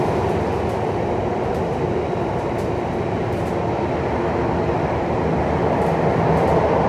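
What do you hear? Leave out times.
Alstom C830 Circle Line metro train running, heard from inside the carriage.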